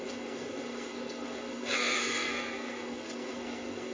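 A short, noisy breath through the nose, like a sniff, about halfway through, over a steady low hum. A few faint small clicks come from brass clock parts being handled.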